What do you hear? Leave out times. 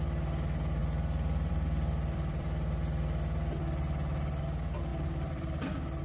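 Diesel engine of a crane truck running steadily to power the crane hydraulics.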